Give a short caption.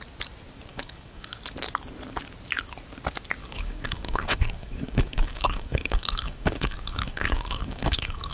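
Close-miked chewing of a dense, fudgy wagashi (Japanese bean-paste sweet): rapid irregular wet clicks and smacks of the mouth and lips.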